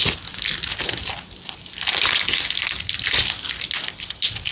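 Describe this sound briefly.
Clear slime packed with colourful animal-shaped pieces being squeezed and folded by hand.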